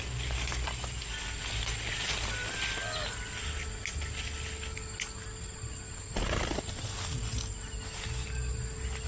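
A spotted dove flapping its wings in one short flurry about six and a half seconds in, over low wind rumble on the microphone and a few sharp ticks from dry grass.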